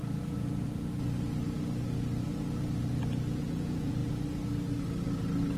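Two-stage snowblower's engine running steadily as it clears a snow-covered driveway.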